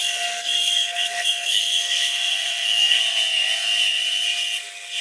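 Sieg C3 mini lathe turning a pulley blank while a brazed carbide tool cuts a groove in it: a steady machining whine with a high ringing tone, which fades about four and a half seconds in. The spindle speed is a little too fast for the roughly ground carbide.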